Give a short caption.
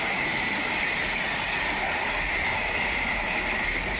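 Train passing at speed on a main line.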